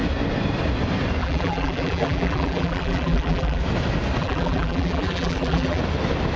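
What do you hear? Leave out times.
Freight train cars, autoracks and tank cars, rolling past close by: a steady rumble of steel wheels on rail.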